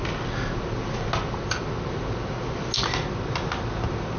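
Small screwdriver undoing the battery screws in a Dell XPS 15z laptop: a scatter of light metal clicks and ticks, the sharpest about a second in and again about three seconds in.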